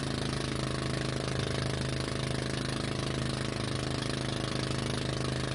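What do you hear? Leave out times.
Tow boat's engine running at a steady speed, one unchanging low hum, over a constant rush of wind and water spray.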